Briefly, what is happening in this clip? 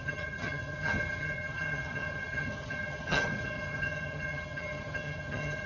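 Freight train's boxcars rolling past: a steady rumble of wheels on rails, with a steady high-pitched ring held throughout. Occasional sharp clanks come through.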